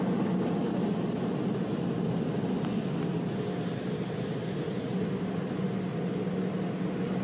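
Car wash machinery running: a steady mechanical noise with a constant low hum, and a few faint ticks about two and a half seconds in.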